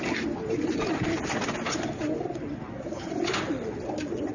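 Several Teddy pigeons cooing continuously, their low, wavering coos overlapping one another.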